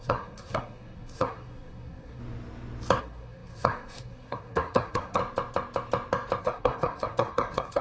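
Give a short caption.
Knife chopping garlic cloves on a wooden cutting board.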